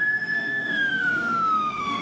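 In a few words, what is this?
fire truck siren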